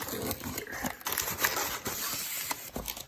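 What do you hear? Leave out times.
Cardboard Priority Mail box being torn open and the paper packing inside crinkling as the contents are pulled out. It makes irregular rustling with sharp crackles.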